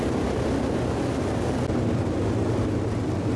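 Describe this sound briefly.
Avro Lancaster Mk X's four Packard Merlin V-12 engines running together on a ground run, a loud steady drone with no break.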